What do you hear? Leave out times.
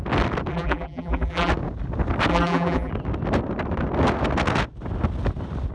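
Strong wind buffeting a phone microphone: a deep, uneven rumble with repeated sharper gusts, strong enough to push a walking person along.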